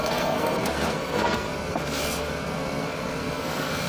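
Sewer inspection camera's push cable being pulled back through the drain line, a steady rubbing noise with one short knock about one and a half seconds in and a fainter tick just after.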